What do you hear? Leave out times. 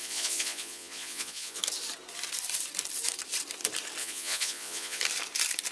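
Hands rubbing loose glitter over a glued paper die-cut on a fluted paper filter: continuous, irregular crinkling and rustling of paper, with small scratchy clicks.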